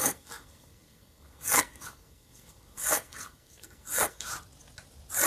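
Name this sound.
pencil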